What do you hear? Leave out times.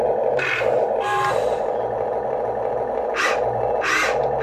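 Huina 1592 RC excavator's electric motors whirring in a dozen or so short, irregular bursts, each sometimes bending in pitch, as its bucket, arm, boom and turret are driven, over a steady hum.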